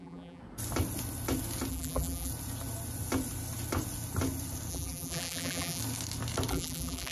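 Kitchen cooking sounds: scattered light taps and clicks of utensils, then a sizzling, crackling hiss of food frying in a pan that starts a little over two-thirds of the way in.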